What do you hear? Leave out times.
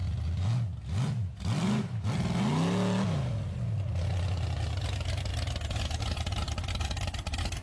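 Mud truck's 383 stroker small-block Chevy V8 running loud and revving.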